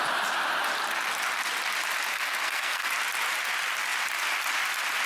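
A large seated audience applauding, many hands clapping at once. It swells up right at the start, then holds steady.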